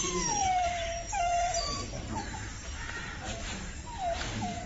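Greyhound whining: one long whine falling in pitch at the start, then several shorter falling whines.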